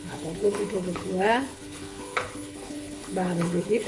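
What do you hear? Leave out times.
Wooden spatula stirring and scraping a thick buckwheat-flour mixture around a nonstick frying pan on the stove, with light frying sizzle. Each stroke brings a rising and falling tone, several times over.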